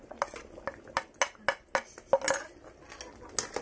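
A metal spoon clinking and scraping against a plate while ground spices are scraped off into the curry pot: a quick series of sharp clinks over the first couple of seconds, then softer, with a couple more clinks near the end.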